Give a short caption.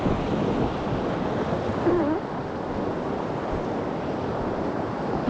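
Whitewater rushing through a river rapid, heard close up from an inflatable packraft running it.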